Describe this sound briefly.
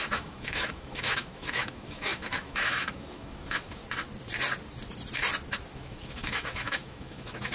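Kitchen knife slicing bell peppers into strips on a plastic cutting board.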